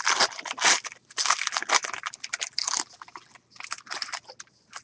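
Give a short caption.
Foil wrapper of a trading card pack being torn open and crinkled by hand.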